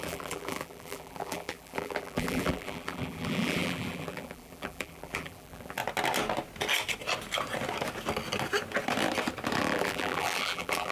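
Fingers handling a cardboard perfume box: soft scraping and rubbing of the card, then from about halfway through a run of quick clicks and taps as the top flap is prised open.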